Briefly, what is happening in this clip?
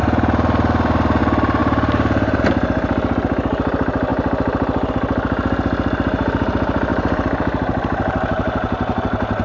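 Dual-sport motorcycle's engine running at low, steady revs while riding.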